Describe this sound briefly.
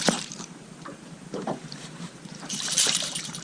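A hooked smallmouth bass thrashing and splashing at the water's surface as it is reeled in, in two short bursts.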